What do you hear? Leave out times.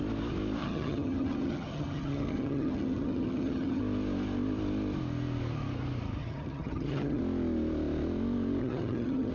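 Race quad's engine under hard riding, revving up and down over and over as the throttle is worked, loud and unbroken.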